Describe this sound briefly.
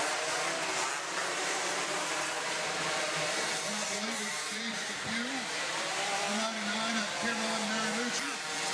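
Several mini quad engines racing at once, their pitch rising and falling again and again as the riders open and close the throttle through the turns of a dirt flat track.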